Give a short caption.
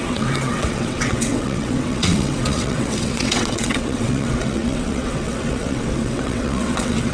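Paper cards being handled and unfolded, with light rustles and a few sharp taps.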